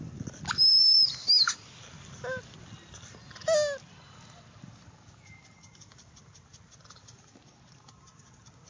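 Infant long-tailed macaque calling: a loud, high-pitched squeal about half a second in, a second short squeal right after, then two shorter falling coos about two and a half and three and a half seconds in. The rest is quiet apart from a faint low rumble.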